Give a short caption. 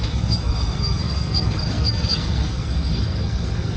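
Outdoor ambience of insects over a low steady rumble.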